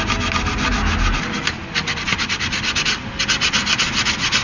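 Cloth rubbing over the painted plastic surface of a scale model aircraft in quick repeated strokes, about four or five a second, wiping back an oil wash.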